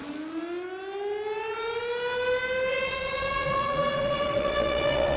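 Siren winding up: one steady tone glides upward in pitch over about four seconds and levels off near the end, growing louder as it climbs.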